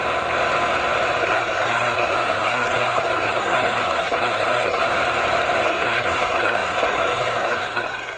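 Film projector running steadily, a continuous mechanical sound that cuts off suddenly near the end.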